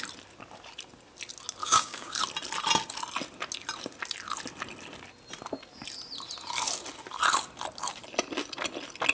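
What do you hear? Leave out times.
Close-miked biting and chewing of crisp seasoned french fries dipped in sauce, with a steady run of irregular crunches.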